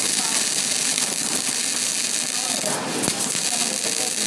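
Electric arc welding on steel: a steady crackling hiss from the arc, breaking off briefly about three seconds in and coming back with a sharp click.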